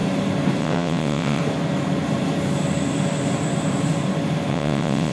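Steady running rumble of a moving passenger train heard from inside the carriage, with a faint steady whine above it.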